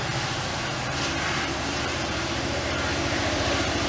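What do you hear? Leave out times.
Israel Railways passenger trains with double-deck coaches rolling through a station, with steady wheel-on-rail noise.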